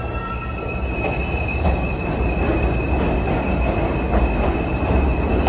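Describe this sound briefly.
New York City subway M train running along the platform: a loud steady rumble of wheels on rail.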